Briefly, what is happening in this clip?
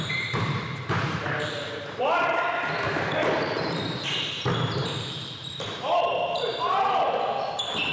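A basketball bouncing on a gym floor during play, with indistinct shouting and calls from players. The sound echoes around a large gymnasium.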